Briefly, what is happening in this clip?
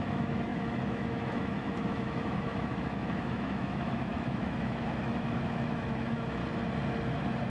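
Engine of a Maxxi WD3100 crawler rotary tiller (rotavator) running steadily under load while it tills a flooded rice paddy, with an even, unbroken drone.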